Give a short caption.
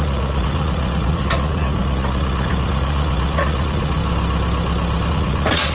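Compact tractor engine idling steadily.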